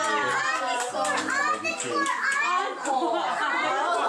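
Several young children's high-pitched voices chattering and calling out over one another, with no pause.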